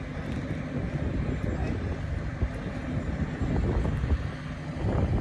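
Wind buffeting a phone's microphone outdoors: an irregular low rumble, with a faint steady low hum behind it.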